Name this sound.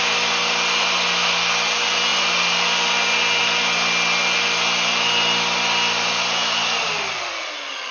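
polisher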